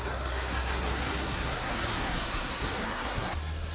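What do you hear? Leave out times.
Downtown street traffic: a city bus and cars running alongside on wet pavement, a steady rumble and hiss heard from a moving bike.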